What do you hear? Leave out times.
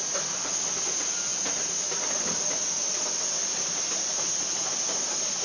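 Machinery of an automated parts-feeding line running: a steady hiss-like noise with many small clicks and rattles throughout.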